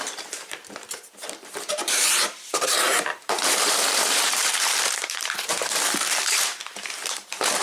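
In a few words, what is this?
plastic bag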